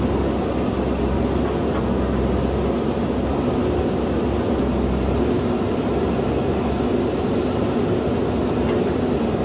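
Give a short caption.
Diesel engine of a JCB backhoe loader running steadily as it works.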